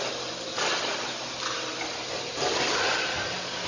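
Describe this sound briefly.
Hydraulic scrap-car press running with a steady hum. Three bursts of hissing, rushing noise come over it.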